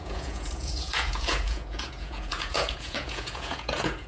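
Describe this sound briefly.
Hot Wheels blister pack being opened.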